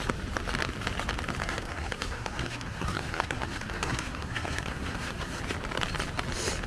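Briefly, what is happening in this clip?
Rain falling on an umbrella: a steady, dense run of small drops tapping on the fabric over an even hiss of rain.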